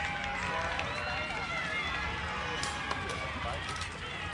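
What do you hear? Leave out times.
Background talk and calls from spectators and players over a low wind rumble.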